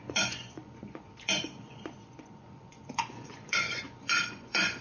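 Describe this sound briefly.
Metal spoon clinking and scraping against a ceramic plate while scooping up the last of the food, in scattered sharp clinks at irregular intervals.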